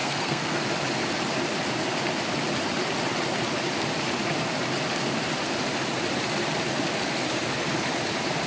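Steady rush of a stream flowing among boulders, an even loud water noise with no change, which cuts off suddenly near the end.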